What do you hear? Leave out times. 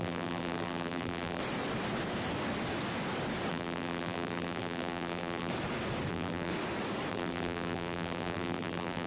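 Loud, steady rush of a waterfall: heavy water pouring and crashing over rock without a break.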